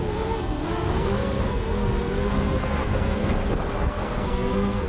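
Brushless 2204 2300kv motors and 5-inch props of a 250 miniquad racing drone whining, the pitch rising and falling with throttle, with a dip about half a second in and another near the end. Wind buffets the onboard camera's microphone underneath.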